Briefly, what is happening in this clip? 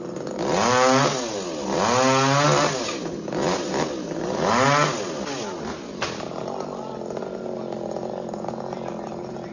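Chainsaw engine running and revving up and down in surges as it cuts into tree limbs.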